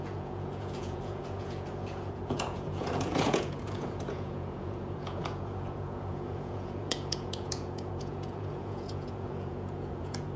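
Small plastic toy pieces being handled and set down on a cloth: a brief rustle about two and a half seconds in, then a few light clicks, over a steady low hum.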